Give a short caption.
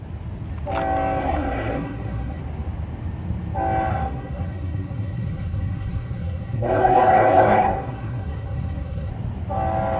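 Air horn of an approaching freight train's lead locomotive, a GE ES44AH, sounding a sequence of six blasts, mostly long with two short ones.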